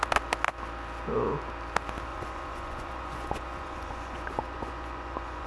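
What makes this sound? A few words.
mouse click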